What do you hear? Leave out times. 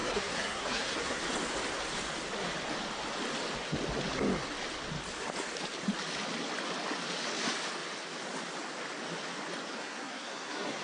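Fast, swollen river rapids rushing around a whitewater kayak as it runs downstream, a steady loud rush of water with occasional short splashes.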